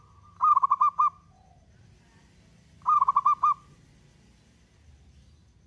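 Zebra dove (perkutut) cooing: two short phrases, each a quick run of five or six staccato notes, about two and a half seconds apart.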